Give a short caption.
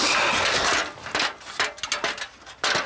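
A small tree's branches rustling and knocking as it is handled.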